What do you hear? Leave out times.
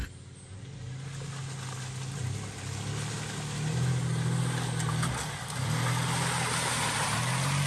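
Modified Mitsubishi Montero's engine working over rough off-road ground, its revs rising and easing off under load.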